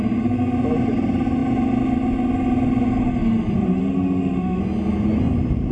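Lada Niva's engine revving hard under load, its pitch dipping and climbing again about four seconds in, with a brief drop in sound just before the end.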